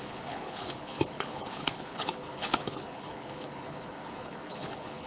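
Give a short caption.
Trading cards being handled on a tabletop: faint, scattered clicks and taps as cards are picked up and set down.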